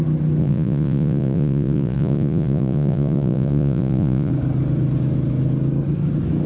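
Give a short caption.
Snorkeled ATV's engine running hard under load as the quad wades through deep mud and water.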